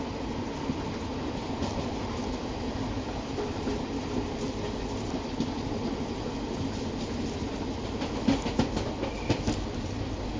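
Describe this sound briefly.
Passenger train running along the track, heard from a coach doorway: a steady rumble with the wheels clicking irregularly over the rail joints.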